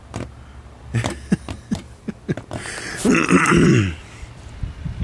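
A small Caframo Dragonfly desk fan running while a cat paws at it, giving a quick series of light ticks and taps. About three seconds in comes a loud, throaty, cough-like vocal sound that falls in pitch.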